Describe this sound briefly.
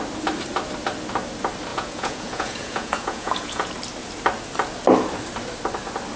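Wooden spatula stirring a broth of onion and meat in an enamelled Dutch oven: many small wet clicks and splashes.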